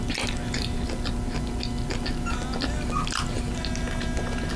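Close-miked chewing of food, with a few sharp wet mouth clicks scattered through it, the clearest about half a second in and near three and a half seconds in.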